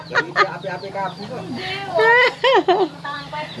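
Chickens clucking: a run of short clucks, then a few louder, drawn-out calls about two seconds in.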